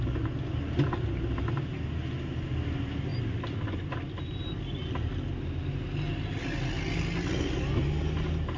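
Truck's diesel engine running steadily at low speed, heard from inside the cab as it moves off through slow traffic, with a few sharp rattles and clicks about half a second in.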